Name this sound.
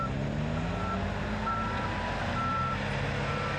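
backhoe loader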